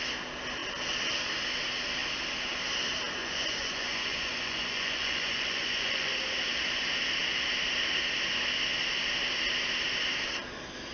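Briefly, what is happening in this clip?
Quick 861DW hot air rework station blowing on a QFN chip to reflow its solder.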